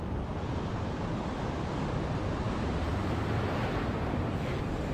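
Heavy surf washing onto the shore in a rough sea, with wind buffeting the microphone as a steady low rumble.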